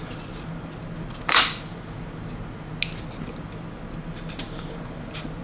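Wooden puzzle box being handled, its sliding slats pressed and shifted: one sharp wooden click about a second in, a much fainter tick about two and a half seconds in, and otherwise only quiet handling.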